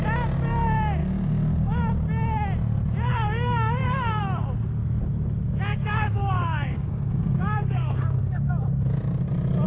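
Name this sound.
ATV engine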